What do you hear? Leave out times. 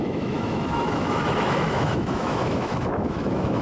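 ÖBB class 4024 Talent electric multiple unit running past close alongside the platform.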